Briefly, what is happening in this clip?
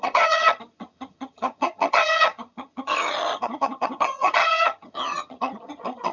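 Chickens clucking in a near-continuous string of short calls with brief pauses between them.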